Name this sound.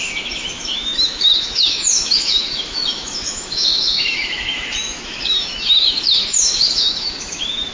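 birds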